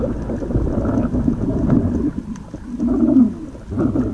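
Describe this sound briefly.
Muffled underwater sound picked up through an action camera's waterproof housing: a low, steady rumble of moving water.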